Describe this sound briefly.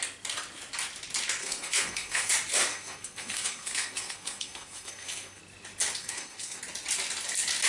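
Crinkling and rustling of a small plastic packet of white snowflake slime add-ins being handled and opened, in irregular crackly bursts with short pauses.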